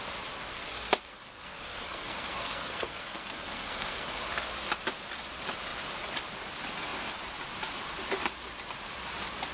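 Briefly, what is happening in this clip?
Hailstorm: hailstones pelting wet paving and grass in a dense, steady hiss, with many sharp individual clicks of stones striking the ground.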